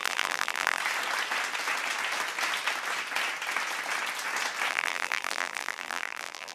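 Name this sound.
applause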